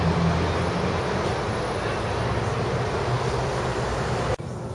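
Street traffic noise: a steady wash of vehicles with a low engine rumble, which cuts off abruptly near the end to a quieter, steadier background.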